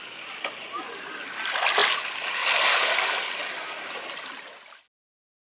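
Small waves lapping faintly on a sandy, pebbly shore, one wash swelling about two seconds in and ebbing away. The sound cuts to dead silence near the end.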